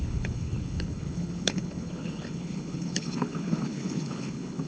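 Scattered light clicks and knocks from handling a fish on a plastic lip-grip scale, the sharpest about one and a half seconds in, over a faint low steady hum.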